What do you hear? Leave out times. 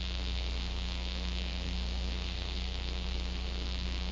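Steady hiss with a low electrical hum: the empty soundtrack of a silent home-movie film transfer. A faint thin high whine sits on top and comes and goes.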